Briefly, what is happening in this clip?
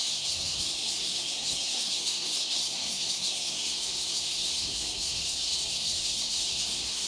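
Steady high-pitched hiss of an insect chorus, unbroken throughout, with a faint low rumble underneath.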